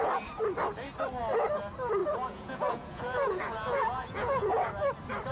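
Several dogs yelping and whining, many short rising-and-falling cries overlapping without pause, over a babble of people's voices.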